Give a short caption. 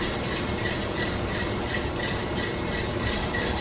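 Steady running noise of lab machinery, with a fast, even mechanical ticking and a faint pulsing high tone.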